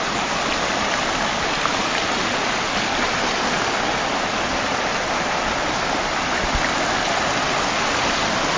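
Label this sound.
stream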